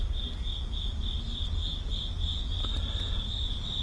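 A cricket chirping steadily, a high pulsed note repeating several times a second, over a low background hum.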